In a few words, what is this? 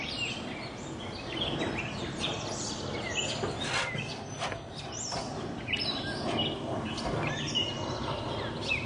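bird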